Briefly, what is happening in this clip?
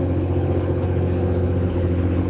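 Turbocharged VR6 engine of an Audi RS5 idling steadily.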